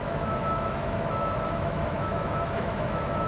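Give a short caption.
Steady running of engines and machinery with a constant hum, at a forklift-and-truck loading site.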